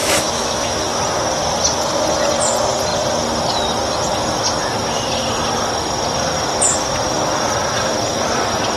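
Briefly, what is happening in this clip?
Steady, high-pitched trilling of insects in autumn grass, with a couple of brief high chirps over it.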